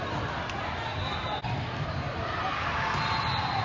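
Indoor volleyball game ambience in a large gym: a steady murmur of spectators' and players' voices with a few sharp smacks of the volleyball being played. The sound briefly drops out about one and a half seconds in.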